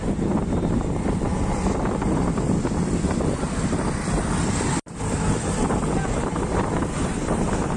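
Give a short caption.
Wind buffeting the microphone over engine and road noise, riding in an open-sided auto-rickshaw through city traffic.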